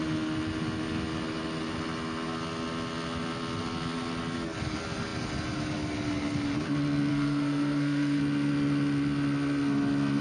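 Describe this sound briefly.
Motorcycle engine running under way, heard from on the bike, its note dropping and climbing again several times as the throttle changes, over a steady rush of wind noise.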